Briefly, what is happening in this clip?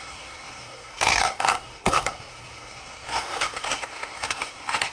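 Mussels in their shells being dropped into a pan of tomato sauce, the shells clattering against each other and the pan.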